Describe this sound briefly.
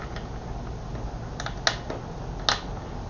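About half a dozen faint, scattered clicks and ticks of a small screw and screwdriver against a power supply's sheet-metal case as a ground-cable screw is fitted; otherwise near silence.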